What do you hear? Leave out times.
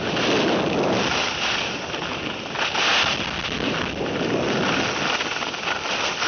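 Wind rushing over the microphone of a skier on the move, mixed with skis scraping over groomed snow.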